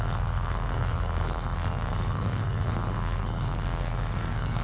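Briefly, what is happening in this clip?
Generator running with a low, steady moan.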